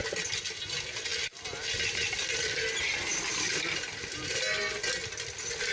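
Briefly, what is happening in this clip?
Metal clinking and rattling of a mule team's trace chains and harness and the horse-drawn disc harrow they pull.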